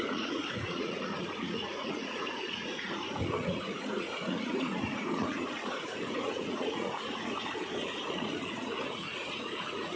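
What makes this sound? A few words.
fountain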